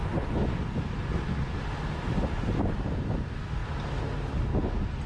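Wind buffeting the microphone on the deck of a sailing catamaran under way, a steady low rumbling rush with water moving alongside the hulls.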